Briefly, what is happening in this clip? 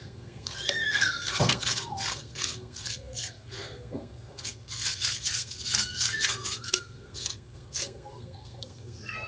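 A paintbrush scraping quick, repeated strokes of wet cement slurry onto the rough inside of a cement plant pot. A few wavering, gliding animal calls sound over it several times.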